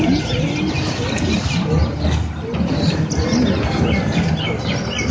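Many small birds chirping and calling, short quick notes overlapping throughout, over a steady low background murmur.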